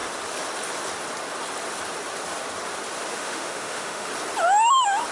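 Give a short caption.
Steady heavy rain falling through the trees.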